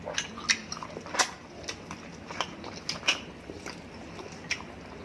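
Chewing and biting into spit-roasted chicken (lechon manok) close to the microphone: irregular sharp mouth clicks, about two or three a second.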